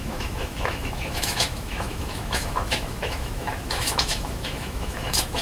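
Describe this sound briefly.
A person slurping a mouthful of spicy stir-fried instant noodles.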